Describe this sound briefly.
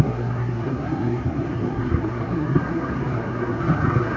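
Steady low hum of a purse-seine fishing vessel's engine as it gets under way out of the harbour, with gusts of wind buffeting the microphone.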